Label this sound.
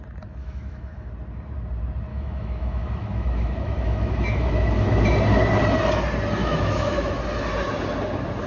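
freight train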